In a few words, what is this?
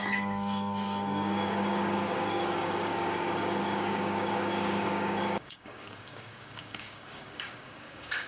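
microwave oven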